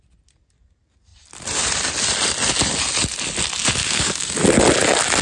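Clear plastic wrap crinkled and crumpled in a hand right against the microphone, starting about a second in: a loud, dense run of crackles.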